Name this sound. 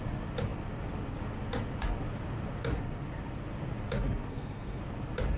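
dough press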